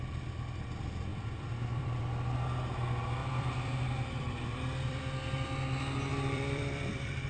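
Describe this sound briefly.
Snowmobile engines running on the move.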